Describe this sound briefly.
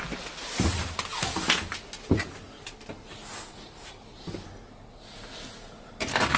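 Footsteps crunching and scraping over debris and rusty metal on a littered floor.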